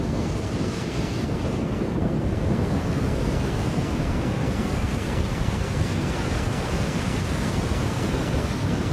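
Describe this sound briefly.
Wind blowing hard across the microphone, with small waves washing onto the shore of choppy open water.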